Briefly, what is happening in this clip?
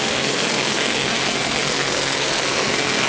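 Cockpit sound of a North American T-28A in flight: its radial engine and propeller drone steadily under a broad rush of air.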